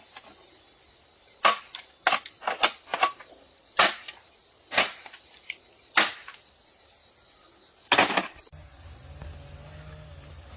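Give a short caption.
Machete chopping a bamboo pole.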